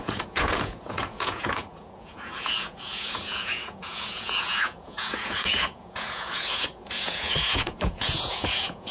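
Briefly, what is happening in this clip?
Close, irregular handling noise.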